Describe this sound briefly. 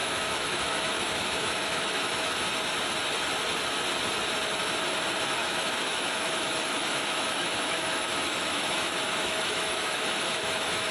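A turbine running steadily at constant speed: an even rush of air with a high, unchanging whine made of several tones.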